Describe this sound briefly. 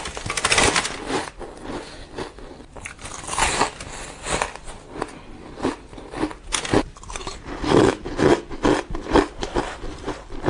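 Ice being bitten and chewed: first a chunk of powdery white ice, later spoonfuls of shaved ice, in irregular runs of crisp crunches with short pauses between mouthfuls.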